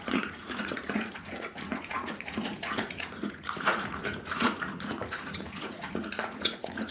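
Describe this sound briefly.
A pit bull chewing a raw bone-in chicken thigh: steady wet chewing and crunching of meat and bone, with a few sharper, louder cracks.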